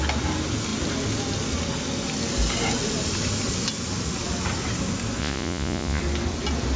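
Meat and shrimp sizzling on a tabletop barbecue grill: a steady frying hiss, with a few short clicks.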